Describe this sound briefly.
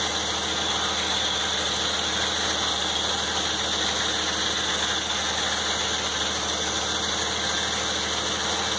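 Antique circular sawmill running: its power unit and large circular blade make a steady, loud mechanical din as the carriage feeds a log through the saw.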